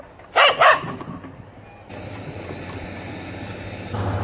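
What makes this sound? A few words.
dog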